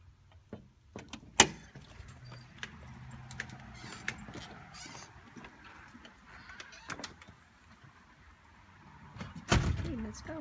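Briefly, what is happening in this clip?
Scattered clicks, knocks and metallic jingles from a dog's leash clip and collar hardware.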